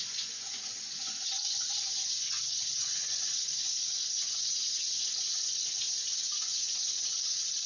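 Bathroom sink tap running steadily into the basin while a face is washed, a little louder from about a second in.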